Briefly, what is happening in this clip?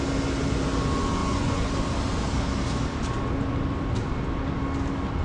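Steady hum and rush of a shop fan running, with a constant low tone.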